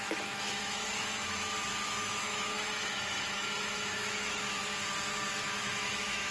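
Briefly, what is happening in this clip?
Electric countertop blenders running with a steady whirring drone, mixing milk soda.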